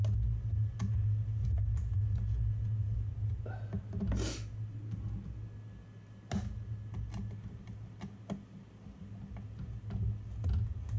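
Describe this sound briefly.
Small clicks and ticks of a long screwdriver turning screws into a plastic touchscreen housing.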